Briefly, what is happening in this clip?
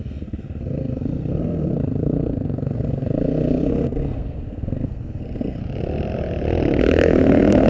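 Off-road motorcycle engine revving up and down with the throttle while riding.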